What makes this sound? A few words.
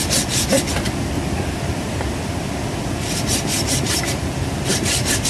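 machete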